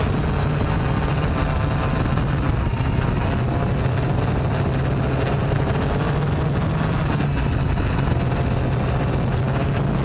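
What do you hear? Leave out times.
A drone's motors and propellers buzzing steadily in flight, heard close up from its onboard camera, with the pitch wavering slightly as it manoeuvres.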